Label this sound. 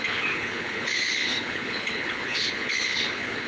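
bird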